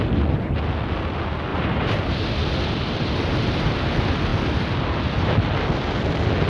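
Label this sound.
wind noise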